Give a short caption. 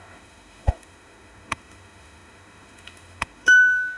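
A few sharp clicks.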